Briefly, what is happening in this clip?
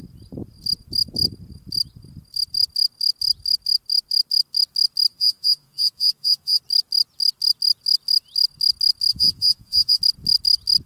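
European field cricket (Gryllus campestris) stridulating, rubbing its raised forewings together.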